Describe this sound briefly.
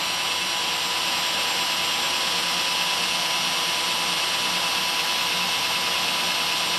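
Handheld electric drill running steadily with its bit pressed into the head of a stripped tri-point screw, drilling for grip to turn the screw loose.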